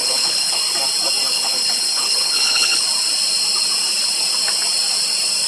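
Steady, high-pitched insect chorus, a dense unbroken shrill hiss.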